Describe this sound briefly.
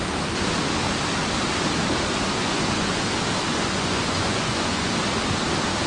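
Steady rush of a fast, rocky mountain stream, water running over rocks and riffles in an even, unbroken roar.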